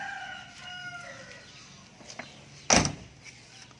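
A rooster crows once, a call of about a second and a half. About three seconds in, a single loud thump: the Toyota Kijang's door being shut.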